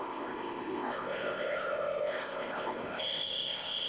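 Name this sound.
whistle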